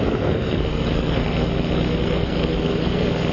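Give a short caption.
Ultralight trike's engine and propeller running steadily in flight, with heavy wind rush over the open cockpit.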